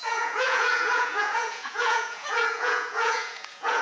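Dogs baying and barking: a run of drawn-out, pitched calls following one another with hardly a pause.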